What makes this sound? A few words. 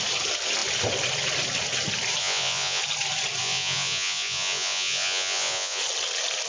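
frying oil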